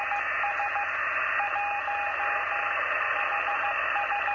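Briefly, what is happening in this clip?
Morse code (CW) received on the 27 MHz citizens band through an Icom IC-706MKIIG transceiver's speaker: a single steady beep keyed on and off in dots and dashes, over constant band hiss. It is a CQ DX call from a French CB station.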